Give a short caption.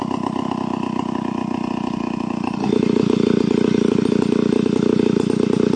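Two-stroke chainsaw at full throttle ripping a log lengthwise in a freehand milling cut, with a steady high engine note.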